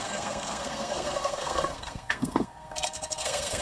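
A small wood lathe turning a little wooden steering-wheel blank while a quarter-inch turning tool lightly cuts a shallow concave shape into its edge, giving a steady hiss. A few sharp clicks come about halfway through, and then the sound drops quieter.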